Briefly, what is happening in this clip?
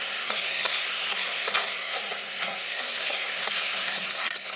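A steam-hauled train passing close along a station platform: wheels rattling and clattering over the rails with a steady high squeal on top.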